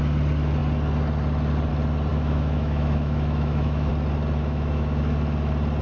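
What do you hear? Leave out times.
Aeronca 11BC Chief light airplane's engine and propeller droning steadily in cruise, heard from inside the cabin.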